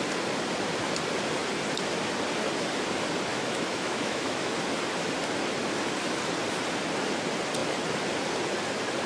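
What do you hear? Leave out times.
Steady rushing of flowing water.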